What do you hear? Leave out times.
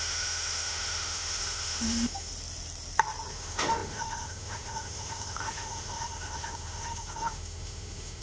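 Cow's milk sizzling loudly as it hits hot ghee in an iron kadai, the hiss slowly easing off as it is stirred.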